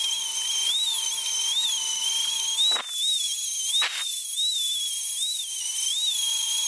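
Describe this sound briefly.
High-speed handheld rotary tool with a small sanding drum, grinding and polishing a steel ball held in a vise. It makes a high-pitched whine that wobbles up and down in pitch as the bit is pressed on and eased off, with a few sharp ticks scattered through.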